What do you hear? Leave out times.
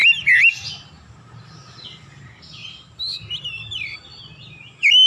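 Oriental magpie-robin singing.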